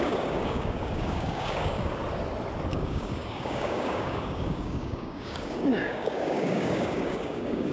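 Choppy sea water sloshing and washing around close to the microphone, with wind buffeting it; one short louder knock about five and a half seconds in.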